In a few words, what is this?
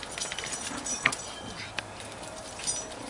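dog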